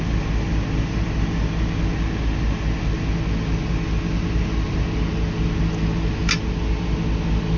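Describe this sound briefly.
A steady low machine hum with several held tones, unchanging throughout.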